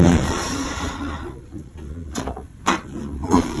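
A short rush of noise that fades, then two sharp clicks about half a second apart, as a newly assembled desktop PC is switched on at its power button and starts up.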